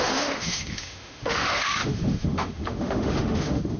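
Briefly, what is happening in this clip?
Aerosol can of Citadel spray primer hissing in long sprays, broken by short pauses.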